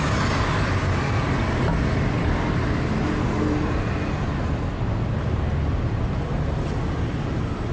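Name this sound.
vehicle engine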